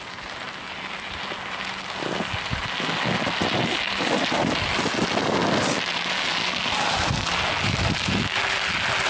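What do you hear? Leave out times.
Studded mountain-bike tyres crunching and crackling over packed snow, with wind rushing on the microphone.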